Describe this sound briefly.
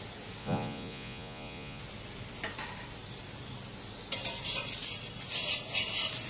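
Paratha sizzling on a hot iron tawa, with a metal spatula scraping and knocking against the pan several times as it is worked and turned.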